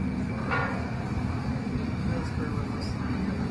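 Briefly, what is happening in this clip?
Steady low roar of a gas-fired glassblowing furnace with its door open.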